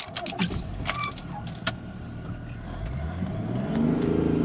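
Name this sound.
car engine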